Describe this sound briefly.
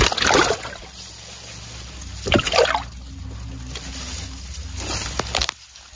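Water splashing and trickling in short bursts as a freshly caught fish is handled over a bucket of water.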